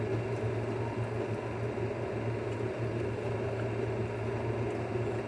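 Steady low hum with an even hiss: continuous background room noise from a running appliance.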